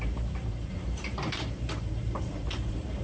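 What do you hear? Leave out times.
Irregular metal knocks and clunks as a new right front CV axle is pushed and worked into the transmission of a Kia Rio/Forte, with several in a row.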